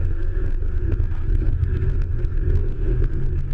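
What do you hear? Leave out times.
Ford 1997 F-350's 7.3L Power Stroke turbodiesel V8, fitted with a GTP38 turbo and Wicked Wheel 2 compressor wheel, heard from inside the cab at highway speed.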